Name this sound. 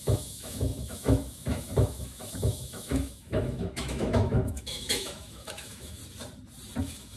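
mortar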